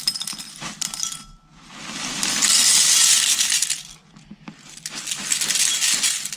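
Dry cornflakes poured from a plastic container into a ceramic bowl, a crisp rattling patter in three pours, the middle one the loudest.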